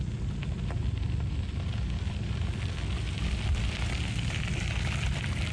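Water at a river's surface making a fine crackling, fizzing patter over a low rumble; the crackle thickens from about two and a half seconds in.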